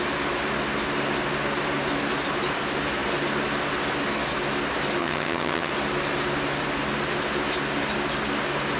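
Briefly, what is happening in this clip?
Steady rushing noise with a low hum underneath, unchanging throughout.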